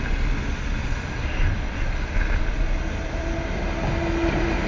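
Kawasaki ZX-6R sport bike's inline-four engine running as the bike rides along, with wind noise on a helmet-mounted camera.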